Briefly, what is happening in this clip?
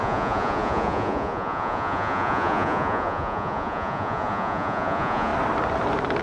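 Heavy lorries and cars passing on a dual-carriageway road below: continuous tyre and diesel-engine noise that swells and eases as each vehicle goes by.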